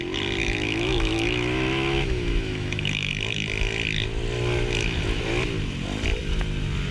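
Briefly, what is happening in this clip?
Mini dirt bike engine heard from on the bike, revving hard while racing.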